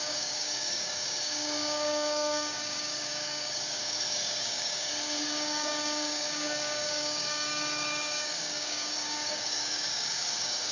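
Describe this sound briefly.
CNC router spindle carving a wooden door panel, running with a steady high whine of cutting.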